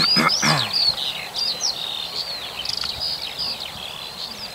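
Small songbirds singing in a continuous chorus of high, quick twittering chirps and trills. A low murmur of a man's voice comes briefly in the first second.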